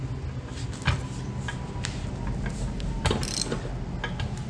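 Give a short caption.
A mallet knocking a motorcycle's rear axle out of the wheel hub.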